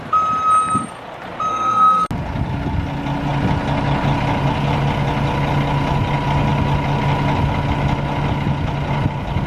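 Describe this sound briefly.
Caterpillar C13 diesel of a Kenworth T800 dump truck running.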